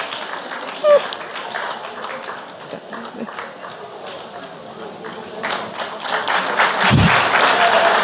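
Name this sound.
applause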